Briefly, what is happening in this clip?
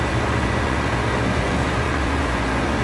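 Side-loader container truck's diesel engine running steadily while its hydraulic crane arms lower a shipping container onto the trailer.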